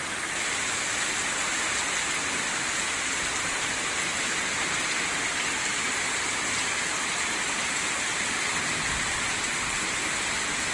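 Fast-flowing muddy floodwater rushing: a steady, unbroken roar of water noise.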